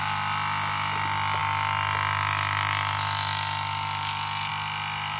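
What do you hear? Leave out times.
Ticker timer buzzing steadily.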